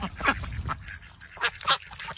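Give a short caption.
Domestic white ducks quacking as they snap at a jet of water from a garden hose, with water splashing and many quick, sharp snapping clicks.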